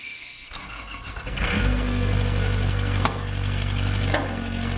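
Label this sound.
skid steer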